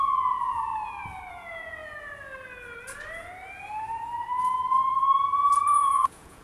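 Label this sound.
siren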